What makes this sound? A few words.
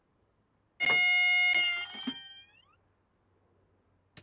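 train horn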